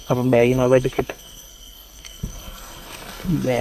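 Crickets chirping in a high, evenly pulsing trill, heard on their own in a pause between a man's words about a second in, with a low bump or two of handling noise.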